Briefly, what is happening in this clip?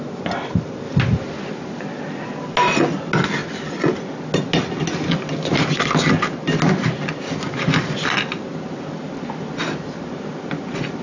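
Stainless steel pet food bowls clanking and knocking against a stainless steel counter as they are emptied of leftover kibble and handled: a string of separate sharp clinks.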